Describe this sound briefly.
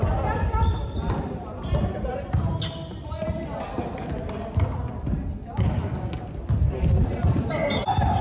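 Volleyball being struck and thudding on a hard sports-hall floor at intervals during a rally, with players' voices calling out. The hall makes both echo.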